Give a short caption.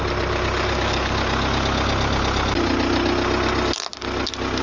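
A car engine running low and steady as the car creeps forward, its tyre crushing small plastic objects, with several sharp cracks and crunches as they break.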